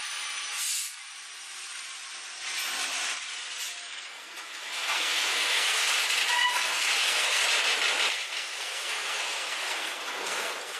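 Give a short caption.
Freight train of covered hopper cars rolling past at close range, with steady wheel-on-rail noise.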